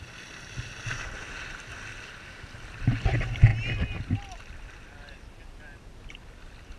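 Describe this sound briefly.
Seawater lapping and sloshing against a camera held at the water's surface.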